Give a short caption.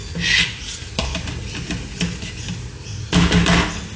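Plastic measuring jugs and a silicone spatula handled on a stainless steel bench while soap batter is poured and stirred: scattered light knocks and taps.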